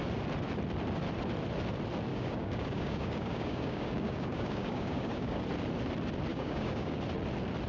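Loud, steady wind noise on the microphone of a car-mounted Insta360 One X2 camera as the car drives along, with road rumble underneath.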